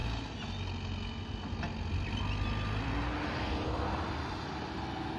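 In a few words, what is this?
backhoe loader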